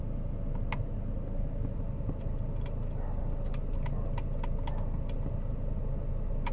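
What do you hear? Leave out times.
Plastic steering-wheel control buttons in a 2010 Kia Forte SX clicking as they are pressed one after another, a dozen or more sharp clicks, over a steady low hum in the car cabin.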